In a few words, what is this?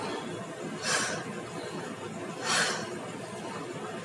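breathing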